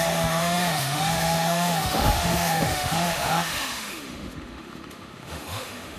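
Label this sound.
chainsaw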